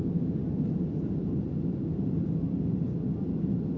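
Steady low rumble of an Airbus A320's jet engines and airflow heard inside the passenger cabin during the climb after takeoff.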